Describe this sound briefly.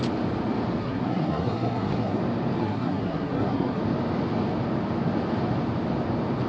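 Steady road noise inside a truck's cabin at highway speed, the tyres hissing on wet pavement, with a low steady engine hum underneath.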